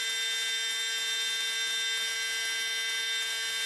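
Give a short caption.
Steady machine hum with several high whining tones, unchanging throughout.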